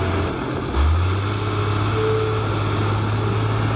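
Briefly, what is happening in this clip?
Diesel engine of a crawler bulldozer running steadily as it pushes a load of soil. After an abrupt cut, a dump truck's diesel engine idles and swells a couple of times while its bed is raised to tip out earth.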